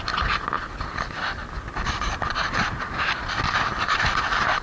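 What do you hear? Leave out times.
Gusty wind buffeting a handheld camera's microphone, a rough rushing noise broken by many short crackles and knocks.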